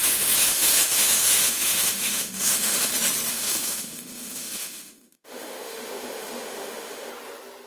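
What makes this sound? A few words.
plastic bag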